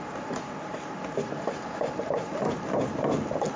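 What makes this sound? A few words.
screws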